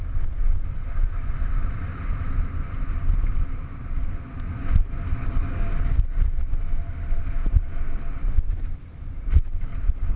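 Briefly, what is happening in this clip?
Mountain bike ridden fast down a dirt forest trail: heavy wind buffeting on the bike-mounted camera's microphone over the rolling hiss of tyres on dirt, which swells and fades with speed, and scattered knocks and rattles from the bike over bumps.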